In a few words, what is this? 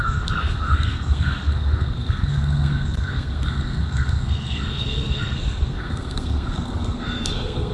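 crow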